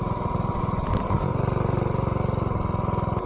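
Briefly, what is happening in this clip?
Coleman mini bike's small single-cylinder four-stroke engine running, its level rising and falling a few times as the throttle changes.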